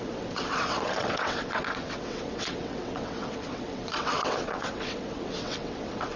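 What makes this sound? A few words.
magazine pages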